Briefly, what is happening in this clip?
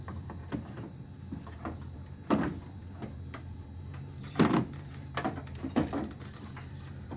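Knocks, bumps and scrapes of a radiator with plastic end tanks being lowered into an engine bay and seated in its mounts.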